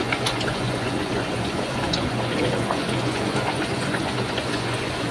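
Oil sizzling and bubbling around potato cutlets frying in a kadai: a steady hiss with many small, scattered crackles.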